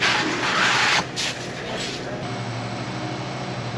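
Dark roasted grain poured and scattered onto a wet mash, a loud rushing hiss lasting about a second. After it, the steady hum of the brewhouse pumps and equipment.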